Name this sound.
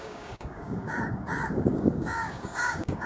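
crow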